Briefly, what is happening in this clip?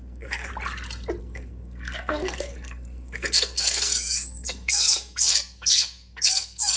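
Water splashing in a steel basin as a hand washes a baby monkey.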